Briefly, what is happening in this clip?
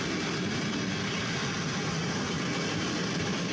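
A long train of passenger coaches rolling past close by on the near track, a continuous loud rumble and clatter of wheels on rails with a steady low hum underneath.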